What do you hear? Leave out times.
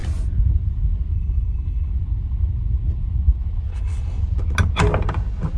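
Steady low rumble of a ferry's engines heard inside a passenger cabin.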